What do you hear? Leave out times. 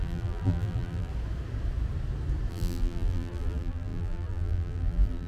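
Traffic on a city street: a steady low rumble of passing vehicles that slowly fades.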